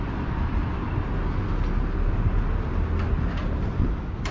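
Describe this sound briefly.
City street traffic noise: a steady, fluctuating rumble of cars passing on the road, with a few short clicks.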